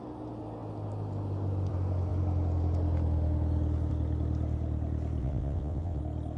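C7 Chevrolet Corvette's V8 running at low, steady revs as the car rolls slowly past. The deep drone swells as it goes by and then fades as it pulls away.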